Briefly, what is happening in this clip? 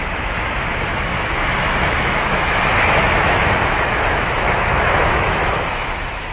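Sea surf washing onto a beach.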